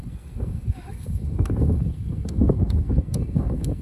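A hammer tapping a sap spile into a drilled hole in a maple trunk: about six short, sharp taps in the second half, over a heavy low rumble.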